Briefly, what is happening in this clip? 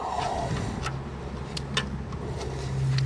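Ratcheting gear wrench clicking in short irregular runs while tightening down a belt tensioner pulley.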